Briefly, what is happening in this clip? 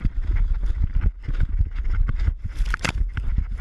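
A snowboarder and his action camera tumbling down a steep snow and rock slope in a fall.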